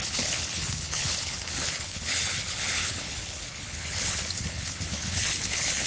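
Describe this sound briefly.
Pumpkin-flower fritters sizzling steadily as they shallow-fry in hot oil in a wok, with a metal spatula scraping and turning them now and then.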